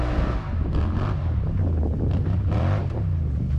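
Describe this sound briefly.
Polaris Scrambler XP 1000 ATV's twin-cylinder engine through an aftermarket RJWC exhaust, revving up and down repeatedly under throttle.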